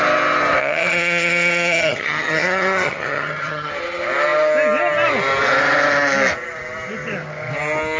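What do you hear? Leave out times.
A flock of sheep, ewes and lambs, bleating continuously, many calls overlapping, some high and some low.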